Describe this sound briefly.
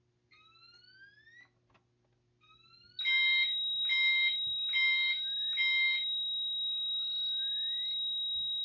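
Pyrotronics MTL MultiTone horn working as a single-stroke chime, sounding the Siemens SXL-EX panel's simple zone code.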